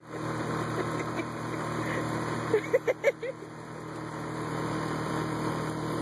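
Small tiller-steered outboard motor running steadily, pushing the boat along under way. About two and a half seconds in, a short burst of laughter, five quick bursts, is the loudest sound.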